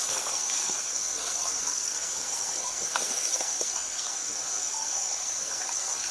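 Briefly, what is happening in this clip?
Steady high-pitched insect buzz, with a few faint clicks over a low outdoor hiss.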